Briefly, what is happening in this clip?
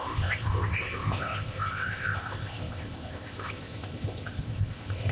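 Busy kitchen work: dishes and utensils clinking and knocking.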